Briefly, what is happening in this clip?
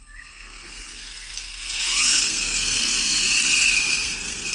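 Eight-wheeled radio-controlled truck's drive motor and gears whining as it drives.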